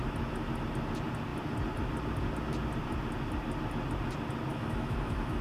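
Ford Transit Mk8's diesel engine idling steadily with the van standing still, running so the alternator charges the leisure batteries. A light, fast, regular ticking runs over the engine sound.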